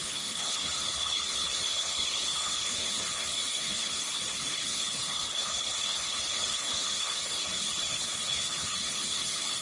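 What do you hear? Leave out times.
Large sawmill band saw running and cutting through mahogany timber.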